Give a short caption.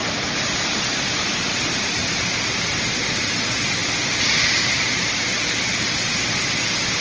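DMG DMU85 five-axis machining center deep-hole drilling with a long coolant-through drill: a steady hiss of high-pressure coolant spraying inside the enclosure along with the running spindle and drill.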